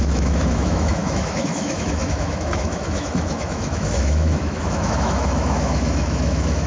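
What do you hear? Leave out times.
Lifted Chevrolet pickup's 500-horsepower cammed engine running through dual Flowmaster exhausts.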